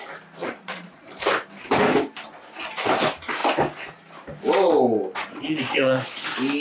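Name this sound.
plastic wrap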